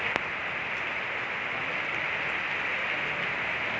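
Steady hiss of rain falling, with a single sharp click about a third of a second in.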